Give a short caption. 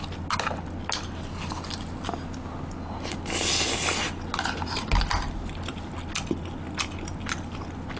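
A person eating: chewing, with scattered clicks of utensils against plastic takeout containers.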